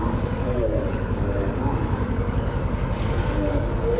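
Petrol rotary push lawn mower engine running steadily under load as it cuts through long, overgrown grass.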